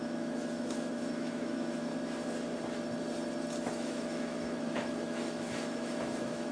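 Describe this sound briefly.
Steady mechanical hum holding several constant tones, with a few faint clicks.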